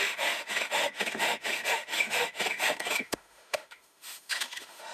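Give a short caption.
Hand saw bucking a log into firewood: three bouts of quick, even back-and-forth strokes with short pauses between.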